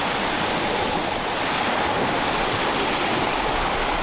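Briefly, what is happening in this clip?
Sea waves washing onto a beach.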